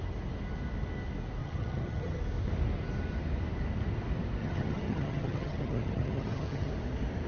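Subway train approaching on the track, a steady low rumble growing slightly louder as it nears.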